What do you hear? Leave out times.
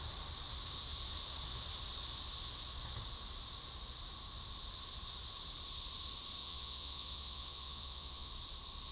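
Chorus of Cassini 13-year periodical cicadas (Magicicada tredecassini).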